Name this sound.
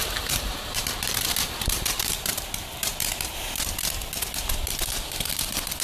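firework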